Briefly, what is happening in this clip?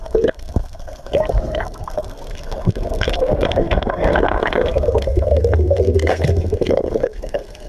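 Water rushing and sloshing around an action camera as it moves underwater and at the sea surface, with excited shouts and whoops from people on the boat.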